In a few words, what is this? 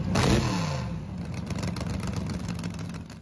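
car engine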